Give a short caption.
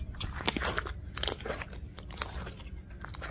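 Sticky slime being stretched and squished by hand, making irregular crackling, popping clicks.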